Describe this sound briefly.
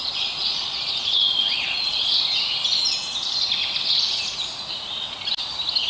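Many woodland birds singing at once, overlapping songs and calls.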